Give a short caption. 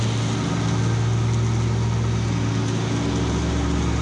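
Kubota B2601 compact tractor's three-cylinder diesel engine running steadily under load while driving a Land Pride FDR1660 finish mower through tall, dense grass.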